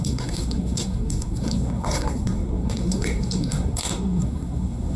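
Plastic sauce sachet from a Samyang 2x Spicy instant-noodle pack being crinkled and torn open by hand: a run of small crackles, with one sharp crack about four seconds in. A steady low hum runs underneath.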